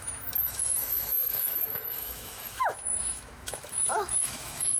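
A dog giving two short yelps that fall in pitch, about three and four seconds in, over a low background.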